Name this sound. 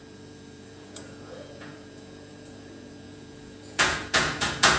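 knife chopping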